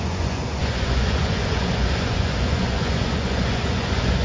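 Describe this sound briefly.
Little Qualicum Falls in heavy flow, a steady rushing roar of water plunging through a narrow rock gorge.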